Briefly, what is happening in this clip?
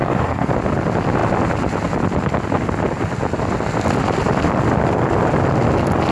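Raptor 2 hub-motor electric skateboard riding fast: steady wind rush over the microphone mixed with the roar of its wheels rolling on the track.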